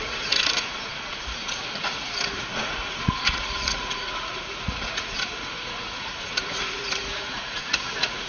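Corded electric screwdrivers driving screws into a television's rear panel: short whirring runs of the motor and sharp clicks, over a steady factory-floor background.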